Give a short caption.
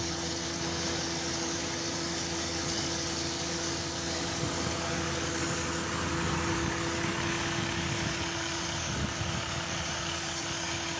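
Vacuum truck running steadily while sludge gushes out of the tank's rear discharge valve and splashes onto the mud.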